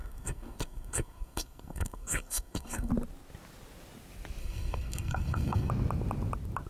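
Close-miked ASMR sounds from hands at a foam-covered microphone: a quick run of sharp clicks, then a soft low rumble with fast regular clicks, about five a second, after a short lull.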